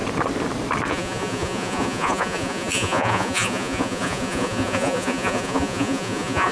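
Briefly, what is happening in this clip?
Close-miked eating of ramen.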